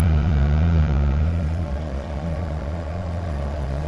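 An engine running with a steady low hum. It gets quieter and shifts in pitch about two seconds in.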